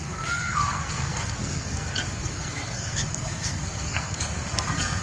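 Outdoor background of a steady high hiss over a low rumble. A few short, faint calls come through, one about half a second in and another near the end.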